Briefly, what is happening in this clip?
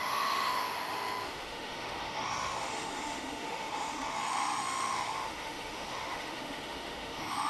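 Ryobi 4" x 36" belt and disc sander running, with a small wooden part pressed against the spinning sanding disc.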